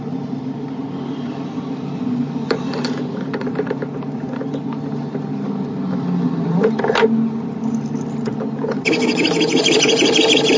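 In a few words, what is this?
file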